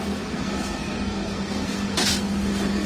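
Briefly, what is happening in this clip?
Steady hum inside a BN coastal tram.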